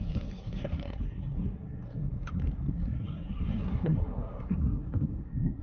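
Wind buffeting the microphone over water lapping and splashing against a fishing kayak's hull, with a few short knocks, the loudest about three and a half seconds in.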